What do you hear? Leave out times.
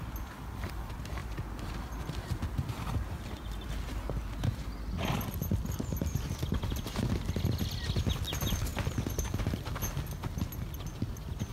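Pura Raza Española horses, mares with foals, on grass.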